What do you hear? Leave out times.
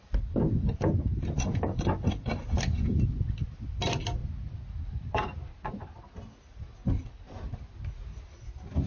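Wood chisel struck with a hammer, chopping out a mortise in a timber beam: sharp knocks in irregular clusters.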